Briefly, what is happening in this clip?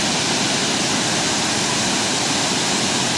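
Water pouring down a concrete dam spillway into the pool below: a steady, even rushing that starts just after a moment's gap.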